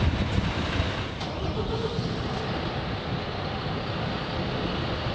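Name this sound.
bus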